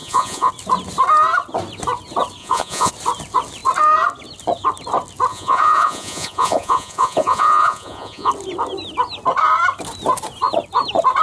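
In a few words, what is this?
hen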